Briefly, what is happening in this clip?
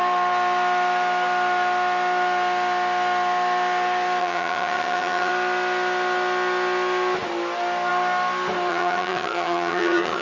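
BMW E36's swapped Toyota 1JZ straight-six held at steady high revs during a burnout.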